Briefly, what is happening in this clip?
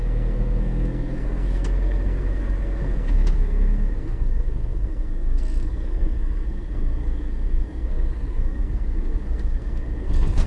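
Engine and road rumble inside a motorhome's cab as it drives.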